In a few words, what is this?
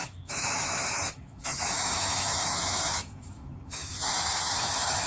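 spray can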